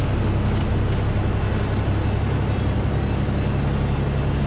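Tractor-trailer's diesel engine and tyre and road noise heard inside the cab at highway cruising speed: a steady, unchanging low drone.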